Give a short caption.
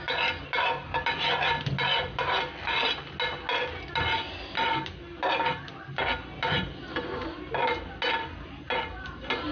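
A steel spoon stirring panch phoron seeds in hot oil in a non-stick frying pan.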